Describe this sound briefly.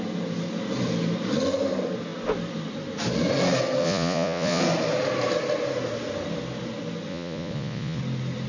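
5.6-litre W12 engine swapped into a VW Lupo, revved hard again and again, its pitch rising and falling. Later, heard from inside the cabin, it accelerates through the gears.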